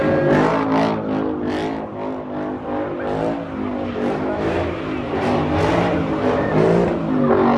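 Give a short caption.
Car engine revving hard, its pitch rising and falling over and over, with tyres squealing as the car spins donuts in a burnout. A crowd is shouting around it.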